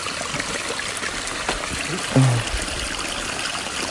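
Spring water trickling steadily at a clootie well. A short, low voice sound comes about halfway through.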